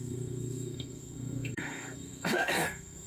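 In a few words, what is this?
cough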